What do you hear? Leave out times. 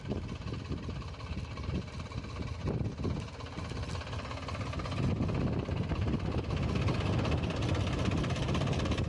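John Deere 5104 tractor's three-cylinder diesel engine running steadily under load as it pulls a seed drill rigged as a tine weeder through the crop rows.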